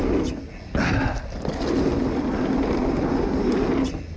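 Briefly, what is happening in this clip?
Mountain bike rolling down a dirt singletrack: knobby tyres rumbling over dirt and leaf litter, with frequent knocks and rattles from the bike as it hits bumps.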